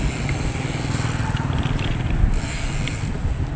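Wind buffeting a chest-mounted phone's microphone during a bicycle ride, a steady flickering rumble with road noise and a few faint ticks.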